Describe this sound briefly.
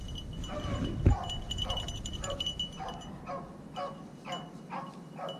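Beagles baying on a rabbit's trail, a steady run of short repeated yelping calls.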